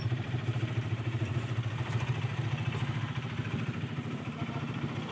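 A small engine idling steadily close by, a low, fast, even putter.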